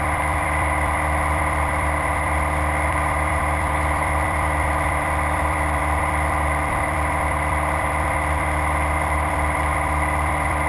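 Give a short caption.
Light aircraft's piston engine and propeller running steadily at constant power, heard inside the cockpit in flight.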